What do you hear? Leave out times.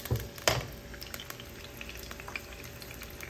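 Sliced jengkol beans frying in oil in a nonstick wok, with a low steady sizzle because the oil is not yet fully hot.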